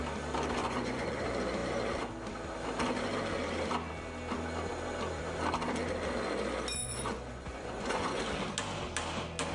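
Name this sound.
hammer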